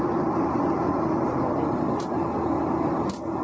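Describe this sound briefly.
Steady in-flight cabin noise of a Boeing 737-800: airflow and its CFM56-7B engines heard from a front-row window seat, with a low hum.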